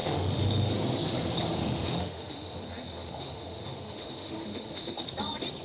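Audio of a web video clip starting suddenly over the hall's sound system: a loud, noisy rumble for about two seconds, then a quieter steady noise with a thin high whine throughout.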